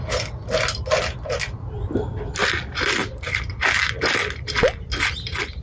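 Dry cat kibble crunching and scraping in a run of short, irregular crunches, about two or three a second, louder in the second half.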